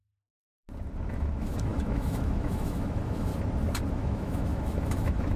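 Silence for about a second, then the steady rumble of road and tyre noise heard inside a car's cabin while driving on a gravel road, with scattered small ticks of gravel against the underside.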